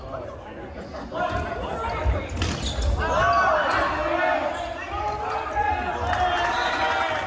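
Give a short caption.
Volleyball rally in a gymnasium: the ball struck again and again, with players and spectators shouting and cheering at intervals.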